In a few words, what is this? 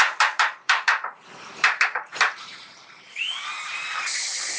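hammer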